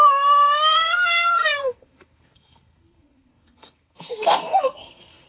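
A young child's high-pitched voice: one long drawn-out wail lasting about two seconds, dipping in pitch as it ends. After a pause, a shorter wavering vocal sound comes near the end.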